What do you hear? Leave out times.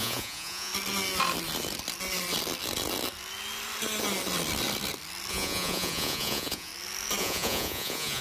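Angle grinder with a thin cutting disc cutting through the rusty sheet-steel seam of a car's scuttle panel.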